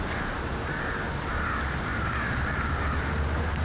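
A bird calling several times in harsh, rough calls, over a steady low rumble.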